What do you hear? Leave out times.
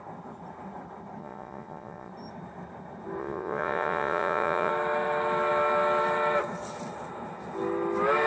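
Steam-style chime whistle from the onboard sound system of a battery-powered, radio-controlled G-scale steam locomotive, sounded long, long, short, long: the grade-crossing signal.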